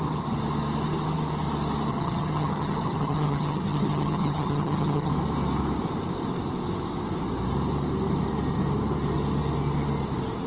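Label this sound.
diesel engine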